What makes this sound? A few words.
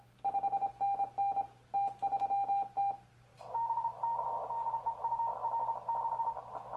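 radio transceiver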